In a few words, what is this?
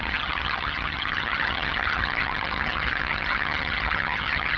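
stream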